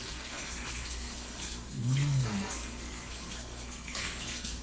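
A man chewing a mouthful of rice and beef with wet mouth sounds, with a short hummed 'mm' about one and a half seconds in. Near the end, a metal fork clicks and scrapes on the plate.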